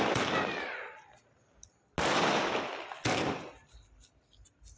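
A 60-shot sky shot firework cake firing shell after shell: four sharp bangs come one to two seconds apart, each followed by about a second of fading crackle as the bursts spread overhead.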